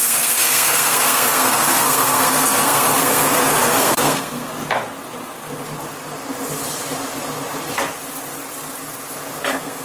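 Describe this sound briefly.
Kitchen sounds at a gas stove.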